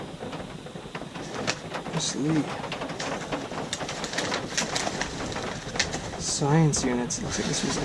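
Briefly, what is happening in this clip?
Old papers and letters rustling and crackling as a hand leafs through a cardboard box of them. A few short, low, rising-and-falling calls sound now and then.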